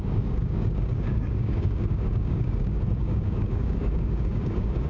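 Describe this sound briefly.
Cabin noise of an Airbus A320-200 rolling on the runway after landing: a steady low rumble from the engines and the aircraft running along the ground.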